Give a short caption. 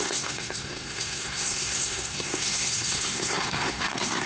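Dry risotto rice poured from a plastic bag into a hot pot, the grains pattering and ticking onto the metal over the steady sizzle of onions and garlic frying in oil and butter.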